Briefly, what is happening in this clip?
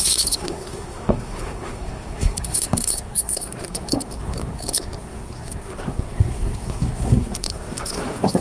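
Hands working air-dry clay.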